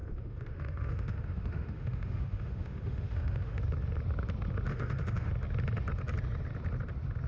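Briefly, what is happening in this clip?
Toyota Tacoma truck driving along a rough dirt trail: a steady low rumble of engine and tyres, with many small knocks and rattles as it jolts over the ruts.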